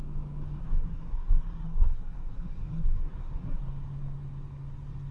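Wind buffeting the microphone in irregular low thumps over a steady low hum, with one sharp click about one and a half seconds in.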